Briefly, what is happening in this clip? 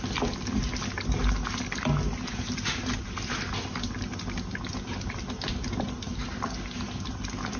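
Wooden spoon stirring a thick pork-and-vegetable tomato stew (menudo) in a pan on the stove: soft, irregular clicks and knocks of the spoon against the pan and the chunks, over the faint bubbling of the simmering sauce.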